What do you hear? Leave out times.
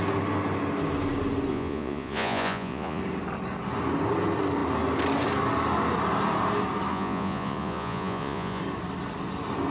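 The electric motor and gearbox of a radio-controlled model truck whining steadily under load as it drags a toy Land Rover out of the water on a chain, the pitch sagging and recovering several times.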